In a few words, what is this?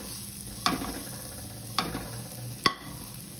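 frying food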